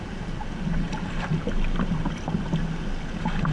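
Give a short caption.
Sea water lapping and sloshing against a kayak's hull as it is paddled.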